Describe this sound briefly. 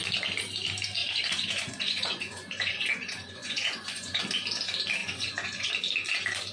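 Hot oil sizzling with irregular crackles around a single test piece of chopped onion in an aluminium kadai. The oil is not yet fully hot.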